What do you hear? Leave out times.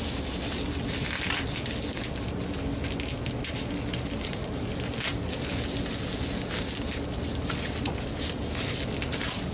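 Bubble wrap crinkling and crackling as it is cut with scissors and pulled apart by hand, with many short sharp snips and pops. A steady low hum runs underneath.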